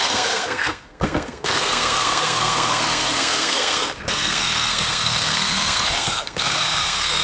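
Cordless electric mini cutter running and slicing through cardboard boxes. It runs in four long stretches, stopping briefly three times as the blade is dragged along and restarted.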